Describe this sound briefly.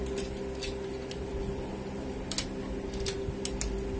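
Scattered sharp clicks and taps as the legs and fittings of a ring light's tripod stand are handled and unfolded, over a steady background hum.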